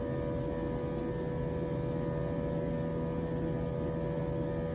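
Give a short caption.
Jet airliner engines and rushing air heard from inside the passenger cabin during the climb after takeoff: a loud, steady drone with several held humming tones.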